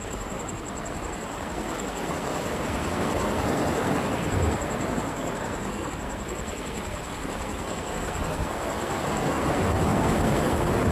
南濱公園, Hualien City - Waterfront Park at night
Waterfront Park at night, Sound of the waves
Zoom H2n MS+XY